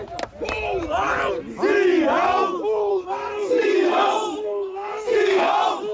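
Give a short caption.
A football team shouting a chant together in a pregame huddle.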